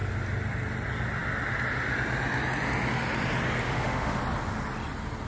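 A road vehicle passing by, its tyre and road noise swelling to a peak about halfway through and then fading, over a low steady hum.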